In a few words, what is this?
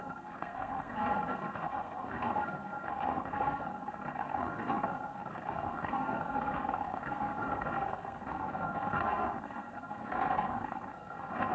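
hand mill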